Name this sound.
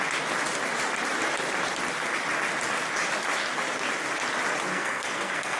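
applause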